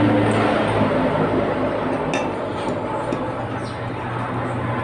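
Metal fork clinking and scraping against a plate while stirring a portion of sauced instant noodles, with one sharper clink a little past two seconds in. A steady low hum runs underneath.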